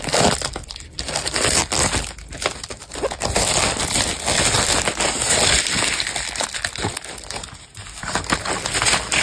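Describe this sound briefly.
Clear plastic shrink wrap being picked at, torn and crinkled off a stack of cork trivets. Scattered small clicks and rustles come first.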